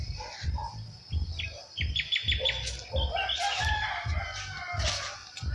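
A rooster crowing once in the middle of the clip, with a quick run of high chirps from small birds just before it. Low buffeting rumbles on the microphone recur throughout.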